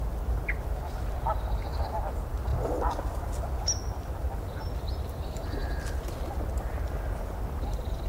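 Background ambience: a steady low hum with a few faint, short bird calls scattered through it.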